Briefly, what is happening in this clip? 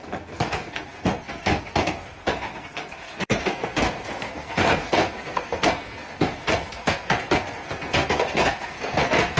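Heavy hail pelting down, heard from indoors behind a window: a dense, irregular clatter of sharp knocks that never lets up.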